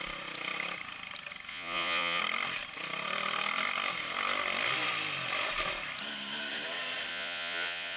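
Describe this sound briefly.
Dirt bike engine revving up and down as the bike is ridden.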